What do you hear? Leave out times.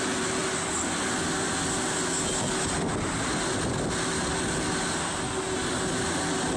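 Vermeer Navigator horizontal directional drilling rig running steadily, its diesel engine and hydraulics making a constant mechanical drone with a steady tone running through it.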